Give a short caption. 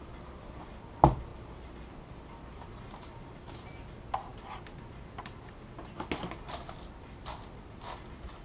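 Workbench handling sounds while clear plastic laminating film is ironed onto a foam model wing.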